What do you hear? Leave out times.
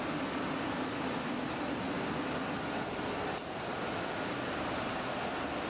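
DMG CTX 510 Eco Line CNC turning center running: a steady rushing noise with a low, even hum underneath.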